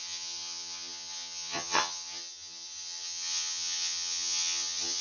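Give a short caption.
Soaked flattened rice (aval) sizzling in hot oil in a kadai while it is stirred and lightly fried with a spatula, a steady frying hiss.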